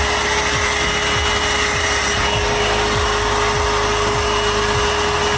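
One-step hot-air brush (hair dryer and styler) running: a steady rush of blown air with a constant motor whine, coming in suddenly at the start.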